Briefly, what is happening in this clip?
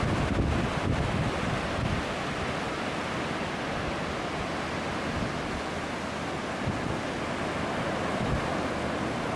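Small ocean surf breaking and washing up a sandy beach: a steady hiss of waves and foam.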